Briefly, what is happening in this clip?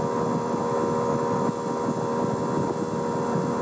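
An engine running steadily at a constant pitch, with wind noise on the microphone.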